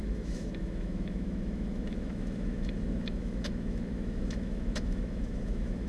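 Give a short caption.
Vehicle driving slowly along a dirt and gravel road: a steady engine hum whose pitch drifts up and down with speed over a heavy low rumble of tyres, with scattered light ticks and rattles.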